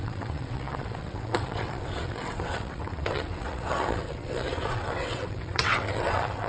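A spoon stirring a pot of boiling soybean stew, scraping and knocking against the metal pot a few times over a steady low hum.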